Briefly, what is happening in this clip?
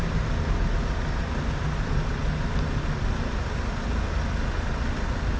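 Road traffic at a street junction.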